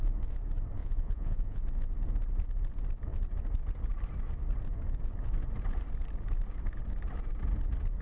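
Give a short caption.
A four-wheel drive runs steadily along a gravel dirt road, heard as a dense low rumble of engine, tyres and wind, with scattered small ticks.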